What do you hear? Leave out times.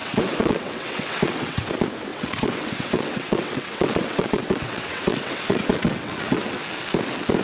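Fireworks display: aerial shells bursting and crackling stars in a dense, unbroken run of bangs and crackle.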